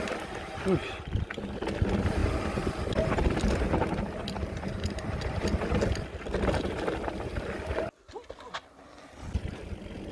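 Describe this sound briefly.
Mountain bike descending a dirt trail, heard from a camera on the rider: steady wind rush on the microphone mixed with a constant rattle and clatter of the bike and its tyres on dirt and stones.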